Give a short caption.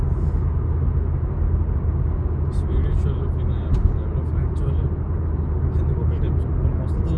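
Steady low road and engine noise of a car cruising, heard from inside the cabin.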